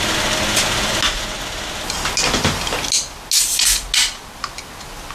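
Metal bowl knocking and scraping against an aluminium pot as cooked rice is served, with one sharp knock about a second in. About three seconds in come several sharp cracks and a short hiss as a pull-tab drink can is opened; this is the loudest part.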